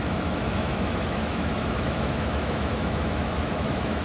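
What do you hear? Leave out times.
Boeing 747-8 on final approach, its four GEnx-2B jet engines heard from afar as a steady noise with no rise or fall.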